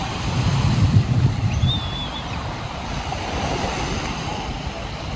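Small waves breaking and washing on a sandy beach, with wind buffeting the microphone, strongest about half a second in.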